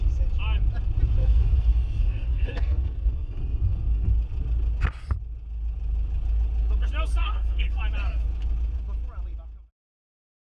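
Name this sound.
car engine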